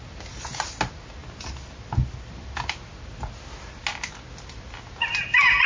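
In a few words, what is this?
sound book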